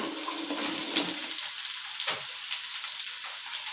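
Sliced radish tipped into hot oil with green chillies in a kadhai, frying with a steady sizzle and a few sharp crackles.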